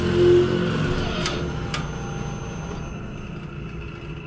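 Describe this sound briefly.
24-volt electric gate rams (linear actuators) humming as the swing gate closes.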